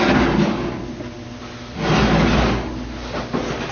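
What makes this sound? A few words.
oven door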